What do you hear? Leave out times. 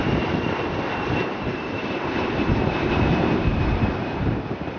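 Departing airliner's engines at takeoff power.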